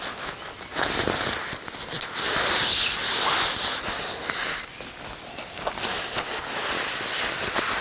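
Hammock strap and fabric being handled: scattered rustles and light clicks, with one sharp click of the strap hardware about two seconds in.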